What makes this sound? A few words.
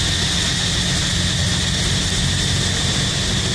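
insects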